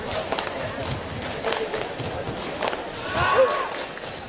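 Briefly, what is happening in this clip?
Basketball bouncing on a hardwood gym floor as the free-throw shooter dribbles at the line, over the low chatter of a gym crowd.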